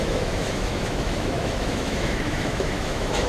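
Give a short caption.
Steady low background noise of a large hall.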